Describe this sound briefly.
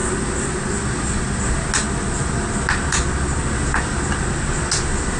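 Push-button switches on a blue-light lens demonstration box clicking as they are pressed to switch its lights on and off.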